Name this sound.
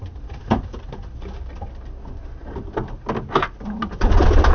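pigeon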